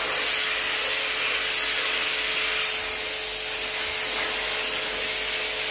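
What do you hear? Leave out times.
High-pressure water jet spraying the coil of a split air conditioner's indoor unit inside a cleaning bag.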